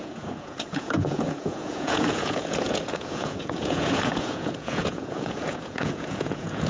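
Handling noise from a fixed-blade knife in a hard plastic sheath with a belt strap: irregular clicks and rustling as the sheath and strap are worked and the knife is drawn.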